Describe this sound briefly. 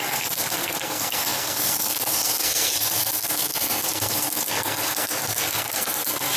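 Hot oil sizzling as gol gappa puris deep-fry, with a spoon ladling the hot oil over them so they puff up, a steady splashing hiss.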